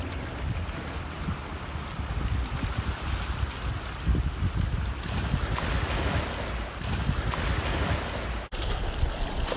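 Wind buffeting the microphone over the wash of choppy shore water around rocks, a steady rumbling noise with no clear single event.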